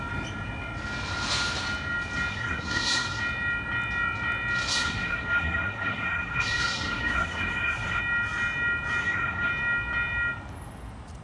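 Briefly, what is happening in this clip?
Coaster bi-level commuter train rolling out of the station with a low rumble of the cars on the rails.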